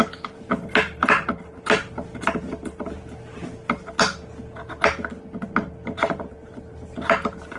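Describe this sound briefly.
Chef's knife chopping russet potatoes into cubes on a wooden cutting board.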